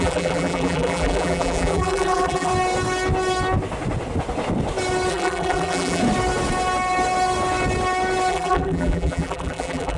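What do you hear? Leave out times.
Horn of the WAP-4 electric locomotive hauling the train, sounded in five long blasts at one steady pitch.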